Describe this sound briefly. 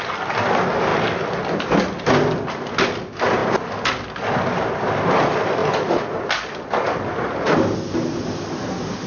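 Kitchen work with seafood: a few knocks.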